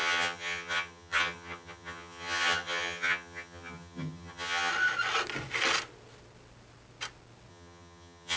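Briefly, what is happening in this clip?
Bicycle front wheel being trued in a truing stand: a spoke wrench clicking and creaking on the spoke nipples, with the rim rubbing against the stand's gauge in several spells between adjustments.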